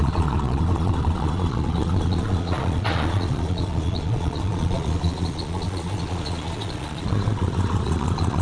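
An OBS GM pickup's cammed 5.7-litre V8 idling through a Corsa trial muffler and side-exit pipe: a steady, even low rumble, not too loud at idle.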